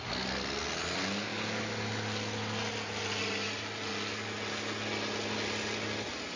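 LIAZ trial truck's diesel engine revving up hard and held at high revs under heavy load as the truck climbs a steep muddy bank out of a water-filled pit, with a high whine rising along with it. The revs drop away about five and a half seconds in.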